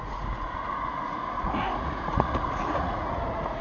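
Wind buffeting the microphone over a steady background hum, with two sharp clicks as a banner is tied onto a chain-link fence, the second near the end.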